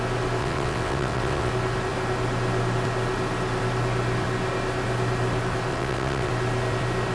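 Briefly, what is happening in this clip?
Water pumps in a hydroelectric power plant running steadily.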